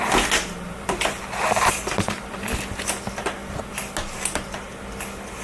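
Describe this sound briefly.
Hands fiddling with a laptop to turn down its screen brightness: irregular light clicks and taps on the keys and casing.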